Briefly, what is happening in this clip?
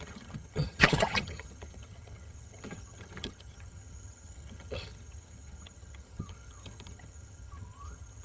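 Knocks and thumps in a wooden dugout canoe as fish are worked free of a gill net.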